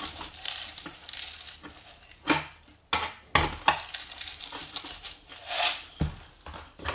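Fine masa grit being worked by hand around a houseleek in an earthenware ttukbaegi pot: scattered scraping of grit with a handful of sharp clicks and knocks of grit, tweezers and pot.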